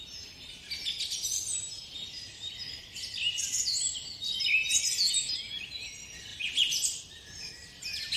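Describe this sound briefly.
Chorus of songbirds chirping and singing, many short overlapping calls and quick sweeping notes.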